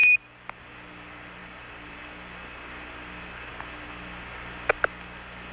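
A short Quindar tone beep just as Mission Control's radio call ends, marking the release of the ground transmitter. Then a steady hiss of the air-to-ground radio channel with a faint hum, and two sharp clicks about five seconds in.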